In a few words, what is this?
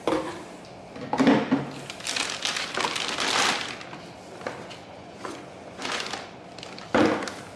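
plastic packaging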